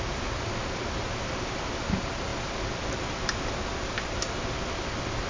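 A few faint, sharp clicks from the relays of an Eternity Force Line voltage stabilizer, coming in the second half over a steady low hiss. The stabilizer is faulty and is not putting out its proper 110 volts.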